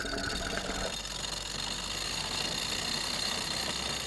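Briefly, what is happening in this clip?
Electric anchor windlass paying out chain as the anchor is lowered, the chain rattling rapidly over the gypsy.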